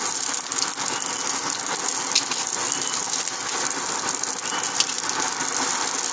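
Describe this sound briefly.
Charcoal forge fire driven by a steady air blast: a constant rushing with many small crackles and pops from the burning coals, as a golok blade heats up for hardening.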